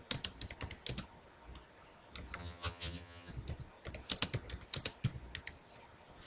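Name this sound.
keyboard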